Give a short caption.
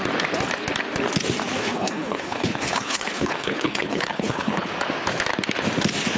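Dense gunfire, many sharp shots cracking in quick, irregular succession.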